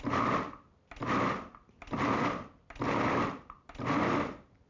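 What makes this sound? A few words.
food processor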